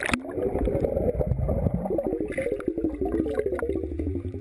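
A splash as an action camera goes under the sea surface, then muffled underwater water noise with a dense crackle of bubbles and a low rumble.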